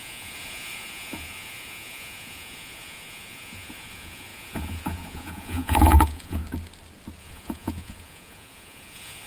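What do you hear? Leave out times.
Small sea waves washing up the sand and splashing close to the microphone.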